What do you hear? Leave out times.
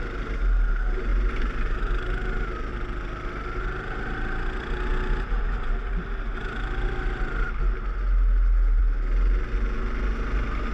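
Go-kart engine running hard, its pitch rising and falling as the throttle opens and closes through the corners, with steady wind rumble on the microphone.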